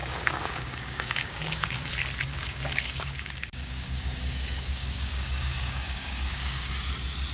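Garden hose spraying water through an outdoor air-conditioner condenser's coils, rinsing foaming coil cleaner off the fins, with water spattering and trickling down the unit. The sound breaks briefly just before halfway, then goes on as a steadier hiss of spray.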